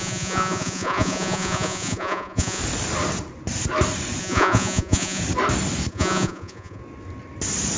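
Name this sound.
paint sprayer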